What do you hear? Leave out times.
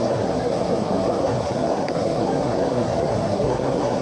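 Steady rushing of whitewater pouring over a creek's rock ledges and small waterfalls: an even noise.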